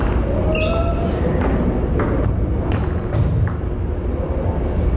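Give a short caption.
Table tennis ball clicking sharply off paddles and the table during a rally, sparser between points.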